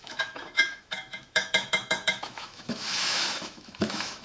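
Clattering, clicking and knocking of the generator's plastic casing as it is handled and turned around on its cardboard box, with a short swish about three seconds in and one more knock near the end.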